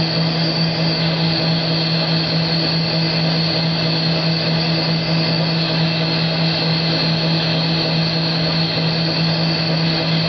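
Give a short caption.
Large engine lathe running steadily under load while turning the outside diameter of a bronze bushing on a mandrel, the cutting tool peeling off a continuous stream of bronze chips. The sound holds an even hum with a steady high whine and does not change.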